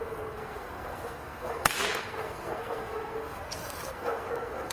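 A single sharp crack about two seconds in, over a German shepherd's high whining that comes and goes.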